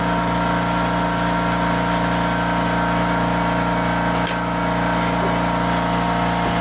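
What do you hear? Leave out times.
Logical Machines S-4 automatic weigh filler: a few light metallic clinks.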